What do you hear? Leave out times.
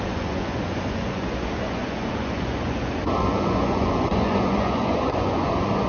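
Steady outdoor background rush, like wind and distant traffic, with no single clear source.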